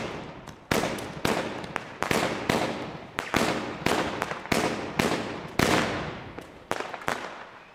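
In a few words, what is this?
firework cake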